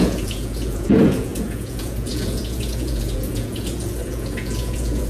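Chicken broth bubbling in a skillet of steak strips and bell peppers. Metal tongs knock against the pan twice, the second time about a second in.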